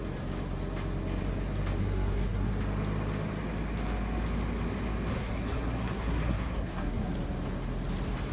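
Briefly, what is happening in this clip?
Scania N230UD bus engine running, heard from inside the passenger saloon.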